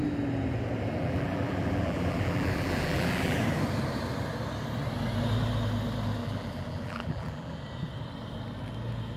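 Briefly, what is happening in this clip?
Road traffic.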